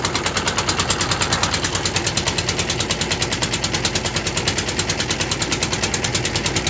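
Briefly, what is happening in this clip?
Small wooden river boat's engine running steadily under way, a fast, even pulsing beat.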